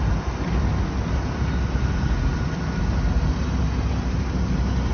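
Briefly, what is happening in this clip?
Suzuki Carry kei truck's small 660 cc three-cylinder engine idling steadily.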